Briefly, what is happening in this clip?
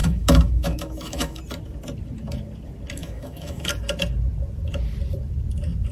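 Irregular light clicks and ticks of a small precision screwdriver and wire ends being worked into a circuit board's screw terminal block, over a low rumble.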